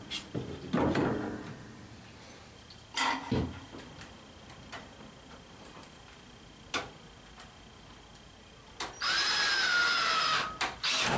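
Cordless drill driving thick deck screws through a wooden brace board into the ceiling framing. There are a few knocks as the board is set in place, then from about two-thirds of the way in the drill runs in one long stretch and several shorter bursts.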